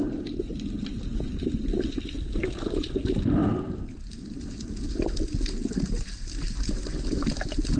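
Water noise heard underwater through an action camera's housing: a steady low rush, with two louder surges about 3.5 seconds and 8 seconds in, and small scattered ticks.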